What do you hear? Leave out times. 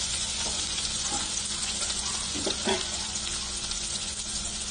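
Chopped onions and seeds sizzling in hot oil in a frying pan, a steady crackling hiss.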